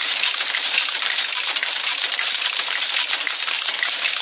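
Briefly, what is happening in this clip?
Monotype composition caster casting type from a punched paper ribbon.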